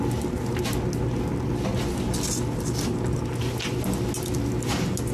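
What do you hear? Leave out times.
Split wood kindling burning in the feed tube of a rocket mass heater, crackling and popping irregularly over a steady low rumble.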